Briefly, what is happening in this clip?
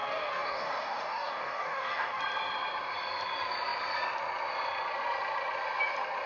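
LokSound 5 DCC sound decoder in a Heljan OO gauge AEC railcar model, playing the railcar's diesel engine sound through the model's speaker.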